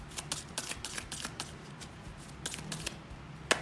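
A deck of playing cards being shuffled by hand in a false shuffle: a run of quick, irregular card snaps and clicks, with one louder snap near the end.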